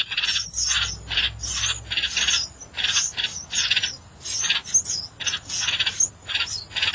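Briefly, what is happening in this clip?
Songbird nestlings begging in the nest.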